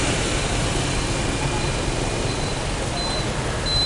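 Steady street traffic noise with a low rumble, and a faint high beep repeating a few times in the second half.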